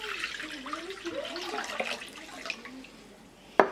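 Water poured from a glass pitcher into a large ceramic bowl, splashing and gurgling for about three seconds before it tails off. Near the end, a single sharp knock as the glass pitcher is set down on the wooden counter.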